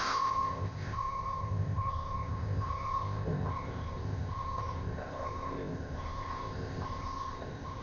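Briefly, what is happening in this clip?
Articulated lorry reversing: its diesel engine runs low and steady, slowly fading.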